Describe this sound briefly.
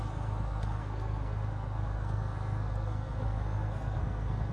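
A 1983 Thibault ladder truck's diesel engine idling with a steady low hum.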